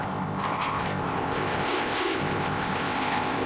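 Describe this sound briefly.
Dirt modified race car's V8 engine heard from inside the cockpit, idling steadily.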